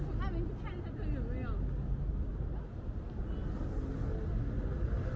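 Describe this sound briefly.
Busy city street ambience.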